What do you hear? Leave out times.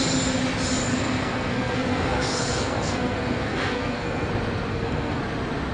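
Electric passenger train rolling away over the station tracks, with a continuous rumble and low hum.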